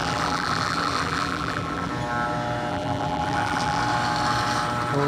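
Corded electric hair clippers running with a steady buzz as they cut through a man's hair close to the scalp.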